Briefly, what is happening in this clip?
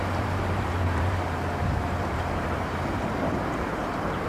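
CREE MH 108 brushless electric outboard driving a round BBQ donut boat: a steady low hum under an even rushing outdoor noise.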